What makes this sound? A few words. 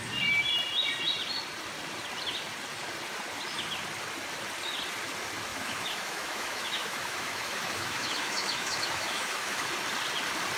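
stream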